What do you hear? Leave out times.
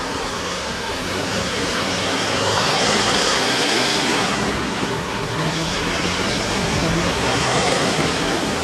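BMW R1100S's 1085 cc boxer twin idling steadily through a Staintune stainless exhaust, with a low, uneven rumble, and the recording distorting.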